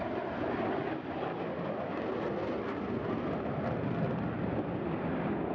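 Eurofighter Typhoon's twin jet engines: a loud, steady jet noise as the fighter manoeuvres at full power.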